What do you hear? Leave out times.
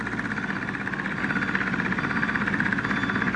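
Komatsu wheeled excavator's diesel engine running steadily while it works, swelling slightly in loudness now and then.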